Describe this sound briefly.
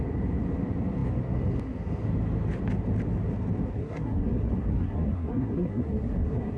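Road and engine noise from inside a moving car's cabin.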